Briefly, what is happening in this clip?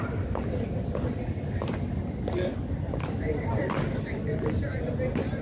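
Sentry's hobnailed boots striking stone flagstones in a marching rhythm.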